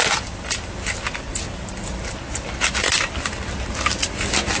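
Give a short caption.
Prairie dogs nibbling puffed rice cakes.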